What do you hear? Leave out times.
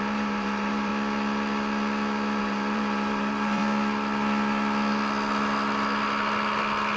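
Metal lathe boring an interrupted cut inside the bore of a steel gear forging: the boring tool sings with a steady hum over the running lathe. The cut is interrupted because the bore was double cut, which makes the part defective.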